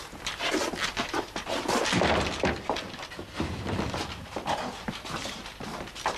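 Scuffling footsteps and knocks of several people coming in through a doorway, with one loud thump about two seconds in.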